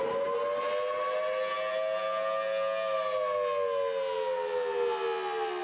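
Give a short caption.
Federal Signal Thunderbolt 1000T rotating siren sounding the attack signal.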